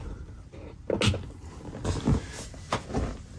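About four sharp clicks, roughly a second apart, the loudest about a second in: a hand pressing the push-button switch on an overhead LED light panel.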